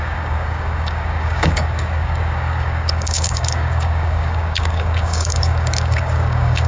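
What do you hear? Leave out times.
A person eating.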